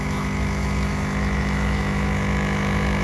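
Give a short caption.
Aquarium pump running with a steady hum, and water running into the tank.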